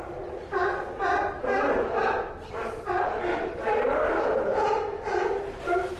California Sea Lions, recorded municipal wharf 2, Monterey Bay, California